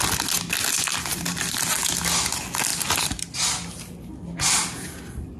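Foil trading-card pack wrapper being torn open and crinkled by hand: a dense crackle for about four seconds, then softer, sparser rustling near the end.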